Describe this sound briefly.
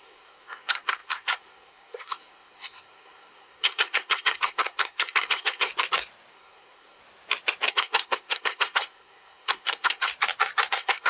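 Felting needle stabbing through white wool roving into a foam pad.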